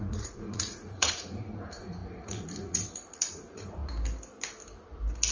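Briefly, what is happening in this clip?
Small cutters snipping and snapping 3D-printed support material out of a plastic housing.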